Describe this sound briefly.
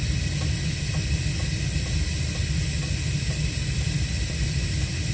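Natural-gas burners of a 1970s Crane 100 series cast-iron boiler firing on high: a steady low rumble with an even hiss of the flames.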